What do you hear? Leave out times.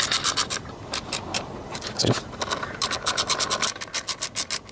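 Small ratchet driver with a 5 mm bit clicking faintly as screws are tightened.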